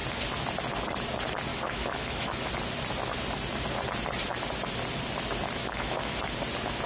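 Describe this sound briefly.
Water coming to the boil in a stainless steel pot around a corned beef brisket.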